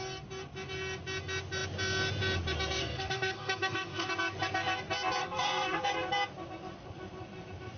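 Car horns honking over and over in quick short bursts from a slow parade of cars, with engines and traffic underneath; the honking stops about six and a half seconds in.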